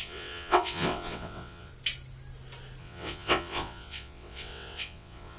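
Hol-Dem Super Power 980 solid-state electric fence charger pulsing under test, giving sharp ticks roughly every second and a half with fainter clicks between them.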